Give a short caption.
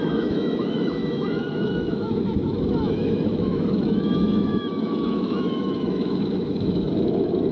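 Riders screaming and yelling on a flipping, spinning thrill ride, many short rising and falling cries over a steady low rush of ride noise.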